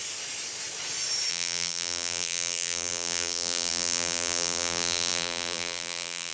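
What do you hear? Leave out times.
Double-stack intermodal well cars rolling past, steel wheels running on the rails with a steady rumble and thin high-pitched wheel squeals that waver in pitch.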